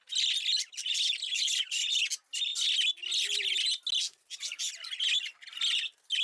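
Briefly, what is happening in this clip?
Budgerigar chattering and warbling without a break, a busy stream of chirps with squawks mixed in and only short pauses.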